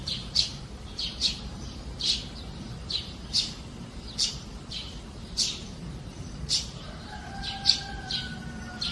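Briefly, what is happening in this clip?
Sparrows chirping.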